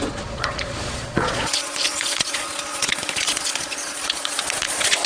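Original 1985 mobile home window being pried and pulled out of the wall opening: a run of irregular sharp crackles and pops, busiest in the second half, as the frame breaks free of its old caulk and cracks.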